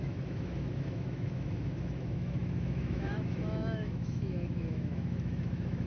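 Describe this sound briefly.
A vehicle's engine and road noise drone steadily at driving speed, heard from inside the cab, with heavy rain beating on the windshield as the wipers sweep.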